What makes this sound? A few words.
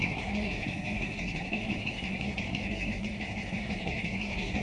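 car engine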